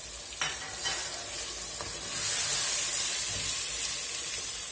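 Lamb, chickpeas, garlic and spices frying in a stainless steel pot, sizzling steadily while a wooden spoon stirs them; the sizzle grows louder about two seconds in, with a single knock about half a second in.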